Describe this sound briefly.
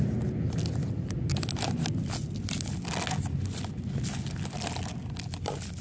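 Plastic noodle bag and foil seasoning sachet crinkling as they are handled and pulled out of a paper instant-noodle cup.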